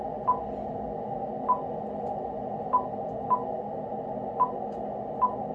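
Icom IC-705 transceiver's touchscreen key-press beeps as letters are typed into a CW keyer memory: six short, identical high beeps at uneven intervals, over a steady low hiss.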